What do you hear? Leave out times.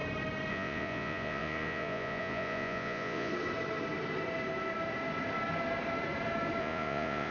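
Electric locomotive hauling passenger coaches, its traction motors whining in a chord of several tones over the rumble of wheels on the rails. The whine holds steady and sags slightly.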